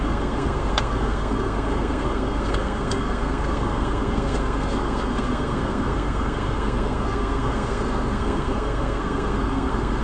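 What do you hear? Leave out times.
Car cabin hum while stopped.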